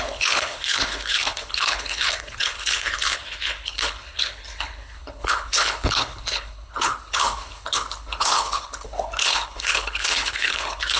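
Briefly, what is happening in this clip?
A dog crunching and chewing dry, uncooked instant ramen noodles.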